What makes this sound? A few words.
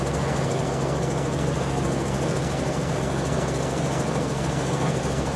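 helicopter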